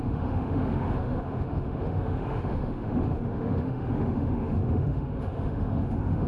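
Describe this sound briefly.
Electric tram running along a street track, heard from on board: a steady low rumble of wheels on the rails and running gear.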